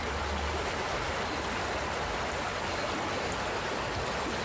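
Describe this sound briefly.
Steady rush of a stream running over rocks.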